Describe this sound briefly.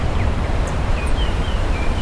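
Outdoor bird ambience.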